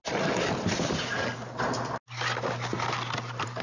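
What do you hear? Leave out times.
Cardboard retail packaging of a computer mouse being handled: the box sleeve slides off and the inner tray is pulled out, with rustling and scraping over a steady low hum.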